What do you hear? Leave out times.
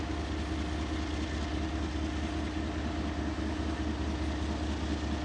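Double-stack intermodal freight train rolling past with a steady low rumble.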